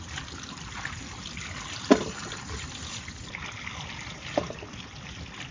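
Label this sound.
running water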